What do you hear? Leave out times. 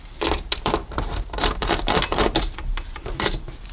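Irregular small clicks, taps and rustles of hands handling a laptop's display cable and the metal and plastic parts of its opened lid, as the cable is worked out around the hinge.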